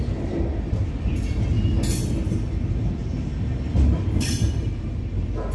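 Passenger train rolling along, heard from on board: a steady low rumble of wheels on rails, with brief high hissing squeals coming every second or two.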